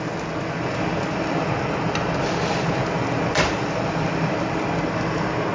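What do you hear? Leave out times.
A plastic spatula flipping pancakes in nonstick frying pans.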